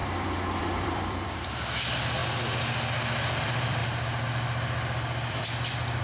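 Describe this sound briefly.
Diesel passenger locomotives running at a station platform.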